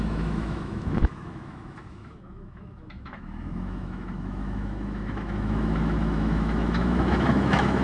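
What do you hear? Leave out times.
JCB 3DX backhoe loader's diesel engine working under load as the front bucket pushes and carries soil, its pitch rising and falling again and again as the throttle comes up and eases off.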